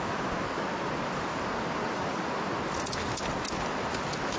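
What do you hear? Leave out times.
Steady rush of water pouring over a river weir.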